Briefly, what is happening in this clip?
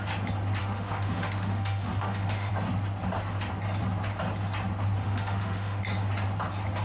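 Miele WS 5405 front-loading washing machine tumbling a wash: a steady motor hum with the load clicking and knocking irregularly against the drum.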